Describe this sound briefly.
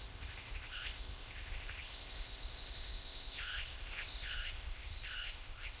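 Cicadas singing.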